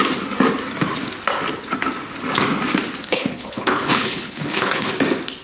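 Holley Terminator X wiring harnesses handled and lifted out of a cardboard box: plastic connectors clicking and knocking together and the wire loom rustling against the box, in a run of irregular clicks.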